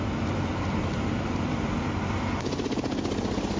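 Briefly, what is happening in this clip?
Ka-52 attack helicopter running, its coaxial rotors and turbine engines sounding.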